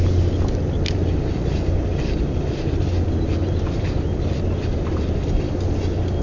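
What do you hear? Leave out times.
Open-air ambience.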